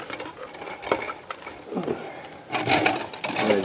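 Handling noise from a cardboard drink carton and plastic cups: scattered rustles and light knocks, then a louder clatter about three seconds in. A man's voice starts near the end.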